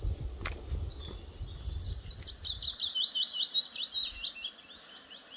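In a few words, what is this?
bird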